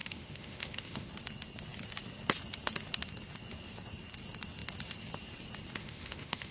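Wood campfire of stacked logs crackling, with frequent irregular sharp pops over a soft steady hiss of burning.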